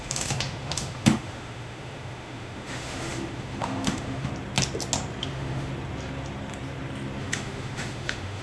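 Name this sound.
lobster shell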